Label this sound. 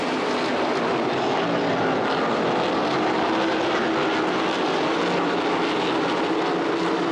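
engine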